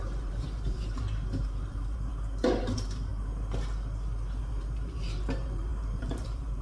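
A plate knocking lightly against a pot and the stovetop a few times, the sharpest knock a little under two and a half seconds in, over a low steady hum.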